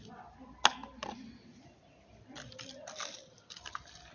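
Salt being sprinkled from a metal spoon over fresh coriander and dill in a pot: faint rustling of grains and leaves, with a sharp click about a second in and a few lighter ticks.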